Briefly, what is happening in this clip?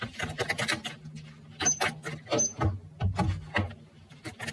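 Metal spoon stirring oats and milk in a plastic tub, scraping and clicking irregularly against its sides and bottom.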